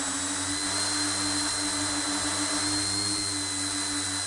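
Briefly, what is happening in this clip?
Tricopter's electric motors spinning Graupner 9x5 three-blade props in flight: a steady whine that wavers slightly in pitch.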